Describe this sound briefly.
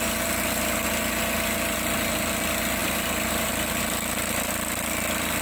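Norwood LumberPro HD36 portable sawmill's engine running steadily at a constant speed.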